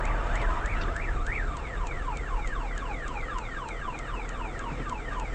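Car alarm sounding in a fast repeating pitch sweep, about three sweeps a second, set off by the multi-car collision just ahead, heard from inside a car over a low steady rumble.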